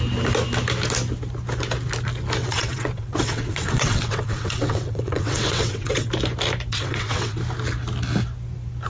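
Scattered faint clicks and taps of a plastic Polaroid instant camera being handled and its buttons pressed, a few of them slightly louder.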